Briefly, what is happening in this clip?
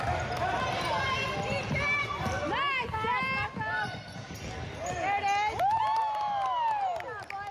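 Basketball game sounds on a hardwood gym floor.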